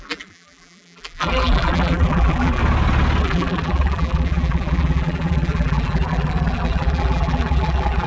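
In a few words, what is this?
tractor engine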